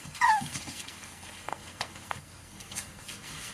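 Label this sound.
whistle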